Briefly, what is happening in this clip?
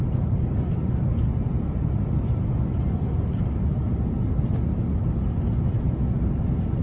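Steady low rumble inside the passenger cabin of an Airbus A330-900neo in flight: engine and airflow noise.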